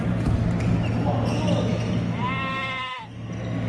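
Indoor badminton rally: light shuttlecock hits over the steady hum of a large hall. A short, high squeal, falling slightly in pitch, comes about two and a half seconds in.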